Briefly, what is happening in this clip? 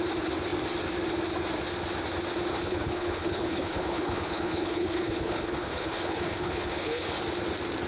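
Electric pedestal fan running with a steady hum while wheat grain is poured from a winnowing tray in front of it and patters onto the cloth below, the fan's wind blowing the chaff off the grain.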